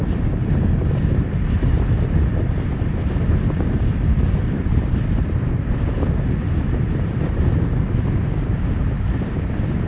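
Wind rumbling on the microphone of a camera mounted on a moving car, a steady, gusty low noise, with the car's road and tyre noise beneath it.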